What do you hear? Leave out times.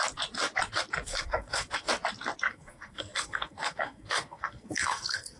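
Close-miked mouth sounds of a person chewing a mouthful of rice with curry.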